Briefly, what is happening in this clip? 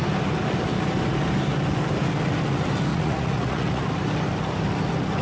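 City street traffic with a steady engine drone and road noise while travelling along the street.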